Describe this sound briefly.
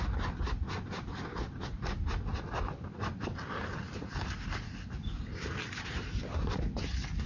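Old book pages being torn by hand along their edges and handled, a long run of small crackling rips and paper rustles with occasional soft thumps on the cutting mat.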